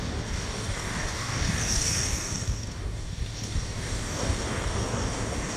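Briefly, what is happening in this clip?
Wind buffeting the microphone over small waves washing against the shore and groyne.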